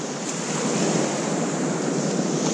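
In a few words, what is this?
surf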